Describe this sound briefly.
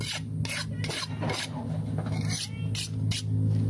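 A knife blade being sharpened against a cleaver.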